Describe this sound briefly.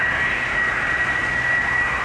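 Bombardier Global 7500's twin GE Passport turbofans on landing approach: a steady jet rush with a thin high whine running through it.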